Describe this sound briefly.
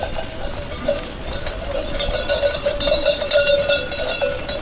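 Many sheep bells ringing together in an irregular jangle as a flock of ewes runs out to pasture.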